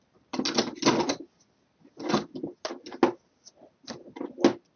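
Hand tools clattering and knocking as someone rummages through a toolbox, in a few irregular bursts of clicks.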